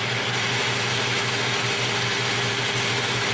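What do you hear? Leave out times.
Drill press motor running while its bit drills into a metal plate, with faint high squeals now and then.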